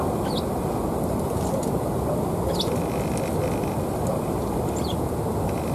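Sparrows chirping faintly: three short high chirps about two seconds apart, with softer buzzy notes between them, over a steady low background rush.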